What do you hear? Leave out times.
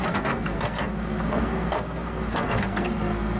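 Case N Series backhoe loader's diesel engine running steadily under hydraulic load, its pitch dipping and recovering now and then as the backhoe arm works. Sharp clanks and knocks come through repeatedly, most often in the first two-thirds, as the bucket digs into the earth bank.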